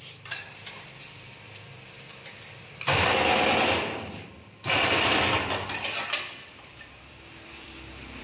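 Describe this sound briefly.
A TMT rebar ring-making (bar bending) machine at work bending a steel bar into a stirrup ring.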